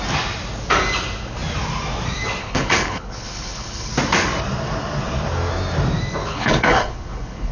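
A few sharp knocks over a faint steady background: a quick double knock about three seconds in, a single knock just past four seconds, and another double knock near the end.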